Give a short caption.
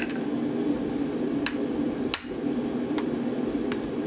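Hand hammer striking red-hot steel on an anvil while forging a hot-cut hardie.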